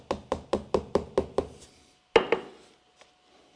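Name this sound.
knocking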